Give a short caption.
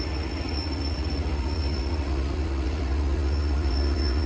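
Loram rail grinding train at work.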